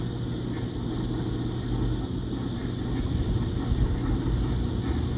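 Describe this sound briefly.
Marine reef aquarium's water pump running with a steady low hum.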